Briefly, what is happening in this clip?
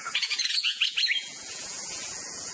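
White-rumped shama (murai batu) singing.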